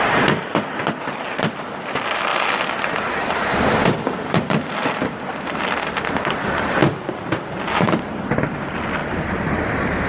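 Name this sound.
fireworks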